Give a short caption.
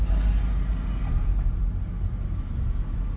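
Car road noise heard from inside the cabin while driving: a steady low rumble of engine and tyres, with a few louder swells of traffic noise as other vehicles pass.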